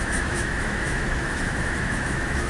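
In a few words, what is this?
pencil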